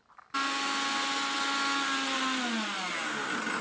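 Electric mixer grinder with a steel jar running, grinding chopped bananas into rice batter. It starts abruptly about half a second in with a steady whine, and its pitch drops in the last second or so.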